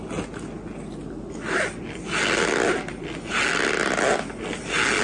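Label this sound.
chewing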